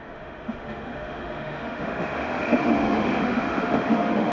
Cours de la République, Le Havre, France - Train - Train
Urban train passing and sound signals, traffic, people. Recorded with a AT BP4025 into a SD mixpre6.
22 March 2018, ~18:00